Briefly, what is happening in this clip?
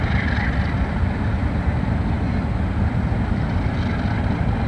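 Three Alco RS-11 diesel locomotives, their V12 251 engines running steadily as they shove a cut of empty hopper cars slowly along the track.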